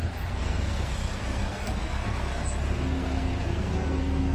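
Engines of a slow vehicle convoy, an old 4x4 jeep and cars, running with a steady low rumble. A faint steady hum joins in over the second half.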